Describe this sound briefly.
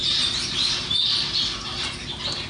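Caged canaries singing.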